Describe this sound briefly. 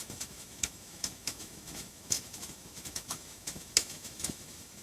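Dry timber fire crackling.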